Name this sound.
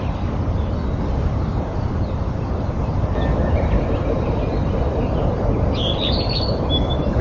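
bird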